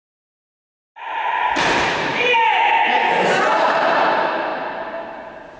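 Raised voices echoing in a large hall, starting suddenly about a second in, with a sharp thump a little under two seconds in.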